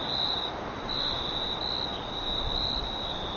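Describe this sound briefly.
Crickets chirping in a night chorus.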